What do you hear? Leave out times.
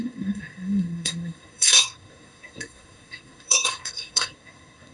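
Metal fork and spoon clinking against a ceramic bowl.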